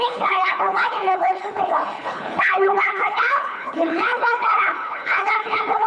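Speech only: a young girl's high voice delivering a speech into a microphone, her pitch rising and falling as she declaims.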